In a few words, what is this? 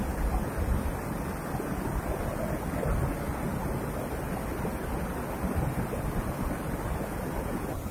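waterfall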